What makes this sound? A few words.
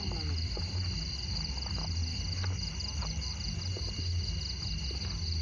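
crickets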